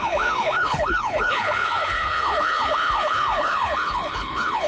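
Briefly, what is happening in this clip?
Police siren in a fast yelp.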